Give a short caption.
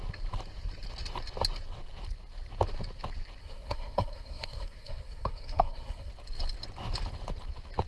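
Mountain bike rolling over a rough dirt trail: irregular knocks and rattles from the bike over a steady low rumble.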